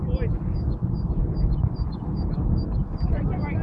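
A football struck once, a single sharp thud about two seconds in, over a steady low rumble of wind on the microphone.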